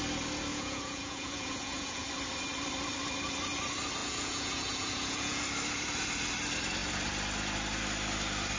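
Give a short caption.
Mercedes 420SEL's 4.2-litre V8 idling with one fuel injector pulled out, so that cylinder gets no fuel and the engine runs on seven.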